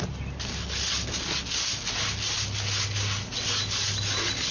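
Paintbrush scrubbing a Portland cement slurry onto a wet concrete step: rhythmic scratchy back-and-forth strokes, about three a second.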